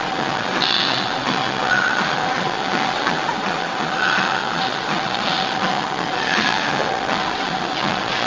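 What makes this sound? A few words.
background noise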